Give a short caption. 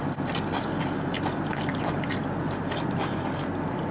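A person chewing a mouthful of rice and chicken, with wet mouth sounds and scattered small clicks and smacks.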